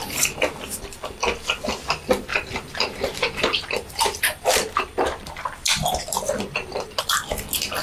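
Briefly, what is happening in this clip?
A person chewing food with wet, smacking mouth sounds: irregular squelching clicks that continue without a break.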